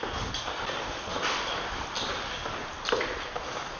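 Footsteps on a concrete floor and rustling tactical gear, with a few sharp knocks.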